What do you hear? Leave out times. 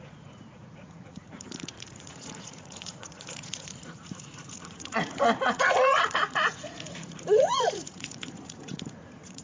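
Water trickling and spattering from a garden hose onto wet concrete.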